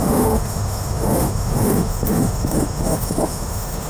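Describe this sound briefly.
Graphite pencil sketching lightly on drawing paper.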